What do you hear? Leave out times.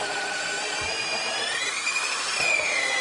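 Power drill boring a hole through the wooden box sill for the AC line set. The motor's whine is steady.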